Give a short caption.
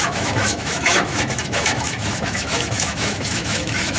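Body file rasping down lead loaded onto the edge of a steel car bonnet panel, in quick repeated strokes.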